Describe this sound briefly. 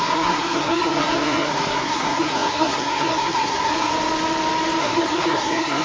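A 3-inch FPV quadcopter's brushless motors and propellers whine steadily while the flight controller flies it home in GPS Rescue mode.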